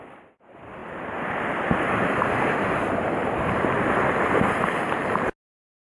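Sea surf washing against a rocky shore: a steady rush of water. It fades out about half a second in, swells back, and cuts off suddenly near the end.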